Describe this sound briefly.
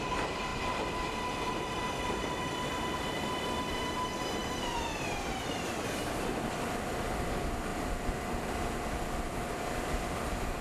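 New York City Subway train on an elevated track, its wheels rumbling and clacking over the rails under a high electric motor whine. The whine falls in pitch, holds steady.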